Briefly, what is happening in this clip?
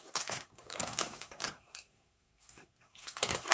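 Plastic snack bag crinkling and rustling as it is handled.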